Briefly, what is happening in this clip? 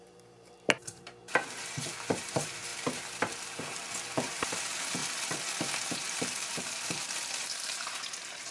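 A knife chopping carrots on a wooden cutting board.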